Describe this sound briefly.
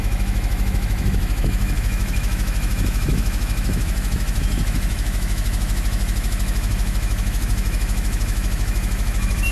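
Steady low drone of an idling engine, running evenly.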